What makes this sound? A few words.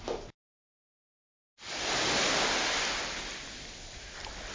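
ocean waves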